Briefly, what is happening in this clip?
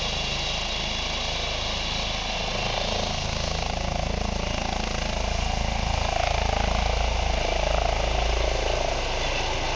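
Eurocopter EC135 twin-turbine helicopter lifting off and climbing away.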